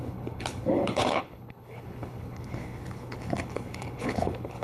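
Small scissors cutting into a box's packaging, with one sharp, loud cut about a second in, then light clicks and rustling as the box and its wrapping are handled.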